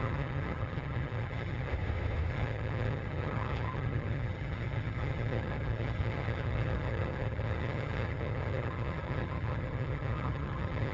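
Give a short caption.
Freefall wind rushing over a skydiver's camera microphone: a loud, steady, deep buffeting noise.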